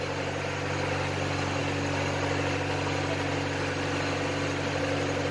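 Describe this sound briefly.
MJ6126TZ sliding table panel saw running free, not cutting: a steady motor and blade hum.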